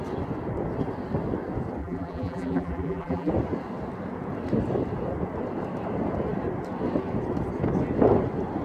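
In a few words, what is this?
wind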